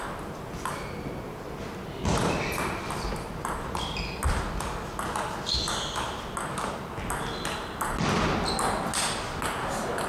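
Table tennis ball clicking off the bats and table during a rally, a few hits a second, with two louder, sharper knocks about 2 and 8 seconds in.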